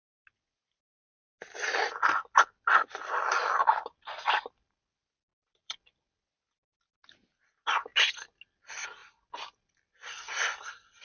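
Close-miked eating sounds from a seafood boil: shrimp being peeled by hand and the meat chewed. They come in short crackly bursts with silent gaps between, starting about one and a half seconds in.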